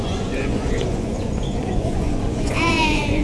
Soundscapes > Nature
Kids playing in the park, many birds
kids playing in a park, there are many birds around
birds, kids, park, playground